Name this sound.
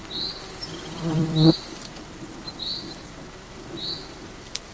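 bird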